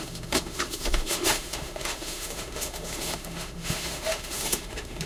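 Irregular light clicks and rustling of small objects being handled, with a sharp click at the start and a cluster of clicks about a second in, over a low steady hum.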